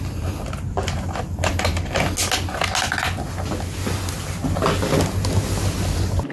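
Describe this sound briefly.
Small clicks, ticks and plastic rattles of hands working a handlebar switch connector and wiring with a thin pick and wire cutters.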